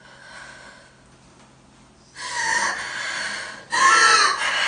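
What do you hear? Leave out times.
A woman breathing: a few faint breaths.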